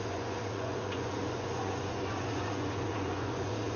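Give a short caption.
Steady hiss and low hum of a 15-inch gauge steam locomotive, built by Guest in 1964, standing in steam on a hand-turned turntable.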